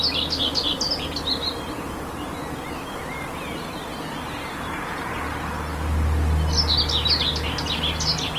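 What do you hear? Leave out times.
Songbirds singing in short bursts of chirps several times, over the low rumble of a passing train moving away.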